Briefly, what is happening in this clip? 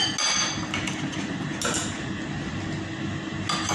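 Metal fork and spoon clinking and scraping against a plate while eating, in about ten scattered sharp clinks that ring briefly, over a faint steady hum.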